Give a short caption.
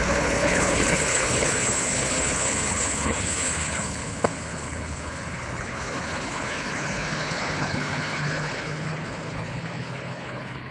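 Heavy diesel trucks passing close by. Just before the midpoint the sound cuts out for an instant.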